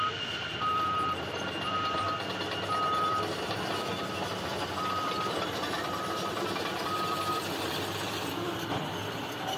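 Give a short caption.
Heavy mine vehicle engine running steadily.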